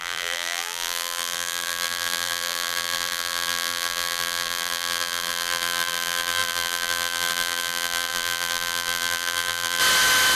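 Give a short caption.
800 W Parkside PSTK 800 C3 jigsaw making a cut.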